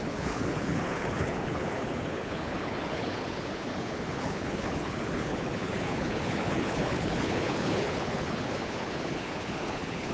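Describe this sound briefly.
Ocean surf, waves breaking and washing with wind over them, the noise swelling and ebbing.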